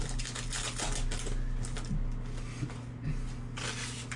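Shiny foil trading-card pack wrapper crinkling and tearing as the pack is ripped open and the cards are slid out. The crackles come thick in the first second and a half, then once more briefly near the end.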